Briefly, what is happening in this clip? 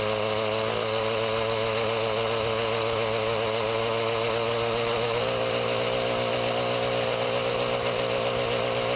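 Small 28–31 cc two-stroke weed-eater engine on a homemade motorbike, running hard under way. Its note shifts up and down several times as the throttle changes.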